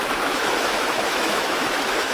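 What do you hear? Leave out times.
Shallow rocky stream running over stones, a steady rush of water with a few small splashes from wading.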